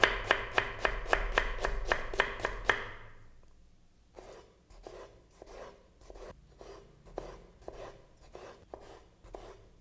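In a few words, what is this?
knife chopping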